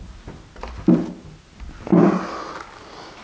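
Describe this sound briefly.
Steel drywall trowel strokes spreading and scraping joint compound over a butt joint.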